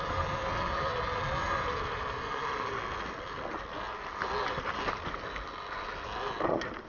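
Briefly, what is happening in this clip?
Talaria XXX electric dirt bike ridden over rough ground: the electric motor's whine rises and falls with the throttle over the chain drive and knobby tyres on dirt. Sharp knocks and rattles from bumps come now and then.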